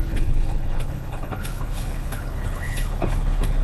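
Steady low road and engine rumble heard inside the cabin of a Winnebago Revel 4x4 camper van (Mercedes Sprinter) while it drives along.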